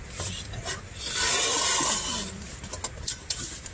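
Backpacking gas stove hissing briefly, then one sharp igniter click near the end: the stove is failing to light, and its user suspects it is broken.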